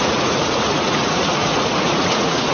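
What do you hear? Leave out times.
Steady rain-like hiss with a fine, dense patter, spread evenly from low to very high pitch.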